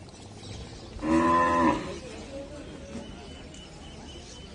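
A calf moos once, a short call of under a second about a second in.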